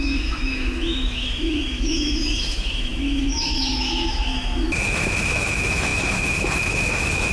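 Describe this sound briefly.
Wild bird sounds.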